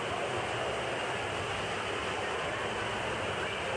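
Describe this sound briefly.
Water rushing steadily out of a family raft water slide's tube exits and churning in the splash-down pool: a loud, even rush.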